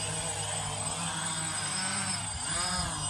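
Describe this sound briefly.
Quadcopter drone with a DJI Phantom 1 body flying overhead: the steady multi-toned hum and whine of its four motors and propellers.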